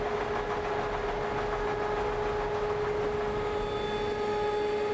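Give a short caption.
Electric drive of a rail-mounted timber transfer wagon running with a steady, even whine over a wash of machine noise.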